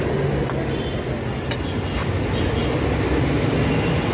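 Steady low rumble of passing street traffic, with a couple of faint knife taps on a wooden cutting board about one and two seconds in.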